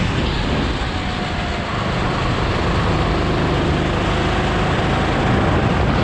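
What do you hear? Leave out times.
Go-kart engine running at speed, heard from the driver's seat, its pitch rising and falling faintly through the corners, under a heavy rush of wind on the microphone.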